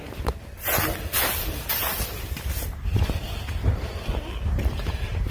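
Footsteps on a concrete driveway, with one sharp click near the start.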